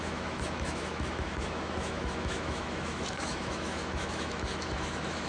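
Small rustles and clicks of fingers handling a thin black cable close to the microphone, with one sharper click about three and a half seconds in, over a steady low hum.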